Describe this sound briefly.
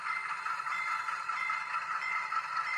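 HO-scale model freight cars rolling slowly along the track, a steady rattle and scrape of small wheels on rails.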